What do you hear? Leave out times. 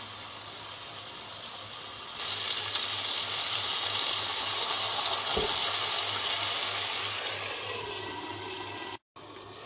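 Chicken tenderloin skewers sizzling in lightly oiled frying pan.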